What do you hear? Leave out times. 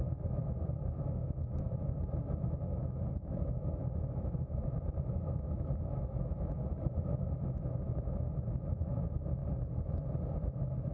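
Steady wind rush over the microphone of a bike-mounted camera at about 24 mph, with tyre noise from the road, heavy in the low end.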